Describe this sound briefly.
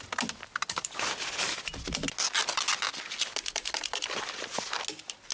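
Sheet of breathable building membrane rustling and crinkling as it is sliced with a knife and unrolled.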